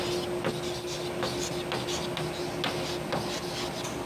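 Chalk writing on a blackboard: a run of about eight sharp, irregular taps and short scratches as the chalk strikes and drags across the board.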